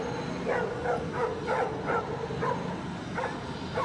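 A pack of stray dogs barking over and over, about two to three sharp barks a second with a short lull midway, as they confront a police dog.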